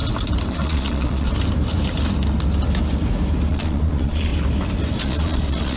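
Steady low rumble inside a parked car's cabin, with a few faint clicks from eating and handling a paper sandwich wrapper.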